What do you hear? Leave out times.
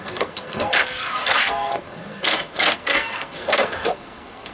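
Electric sewing machine stitching a seam at a steady speed.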